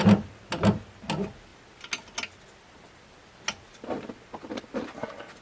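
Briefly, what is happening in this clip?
Hex key clicking in the socket-head screws of an aluminium CNC spindle mount as they are tightened.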